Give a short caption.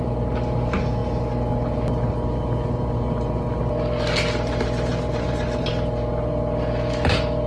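Wire whisk scraping and clicking in a pot of simmering Alfredo sauce over a steady mechanical hum.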